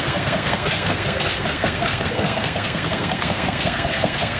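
Belt-driven model threshing machine (grain separator) running steadily, with a rapid, even mechanical ticking over a continuous low rumble.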